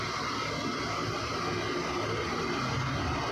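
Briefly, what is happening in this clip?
Steady sizzling hiss of a big batch of shakarpare dough pieces deep-frying in hot ghee in a wide iron karahi.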